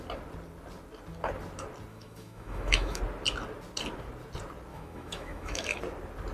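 Close-up sounds of a person eating roasted chicken: the meat torn apart by hand, then bitten and chewed, as scattered sharp wet clicks a few times a second, the loudest about two and a half seconds in.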